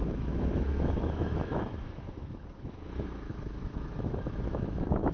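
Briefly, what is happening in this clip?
Motorcycle riding over a rough gravel dirt track, heard from on the bike: wind buffeting the microphone under a constant rattle and clatter from the bumpy surface.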